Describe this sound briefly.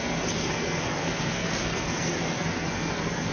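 Steady mechanical hum of a truck-stop diesel fuel island, with scattered light clicks and knocks.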